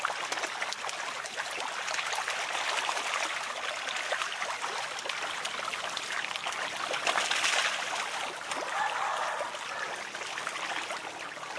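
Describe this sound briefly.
Many fish thrashing at the surface of shallow water: a constant churning, splashing patter of water with many small splashes.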